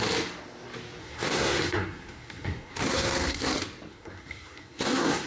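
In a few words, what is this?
impact wrench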